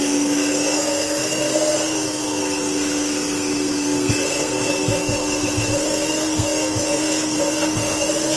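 Hoover Enigma Evo PU31 bagged upright vacuum cleaner running steadily: a constant motor hum with a faint high whine and a rush of air, with a few soft knocks near the middle. It has hardly any suction or airflow.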